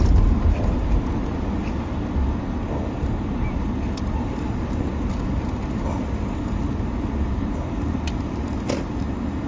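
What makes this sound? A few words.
car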